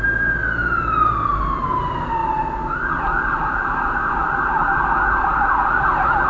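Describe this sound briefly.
Fire apparatus siren: a slow wail that rises and falls.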